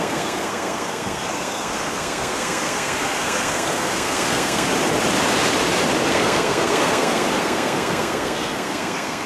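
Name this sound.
ocean waves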